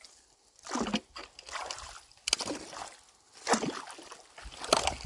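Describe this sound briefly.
Shallow water sloshing and splashing in short, irregular bursts as sticks and mud are pulled out of a beaver dam by hand and with a pole to clear a clogged culvert.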